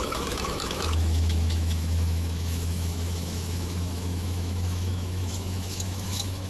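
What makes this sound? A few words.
spoon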